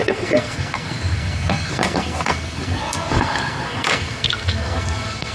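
Chopsticks and a metal ladle clinking and tapping against a plastic bowl and dishes: a string of scattered light knocks, a dozen or so.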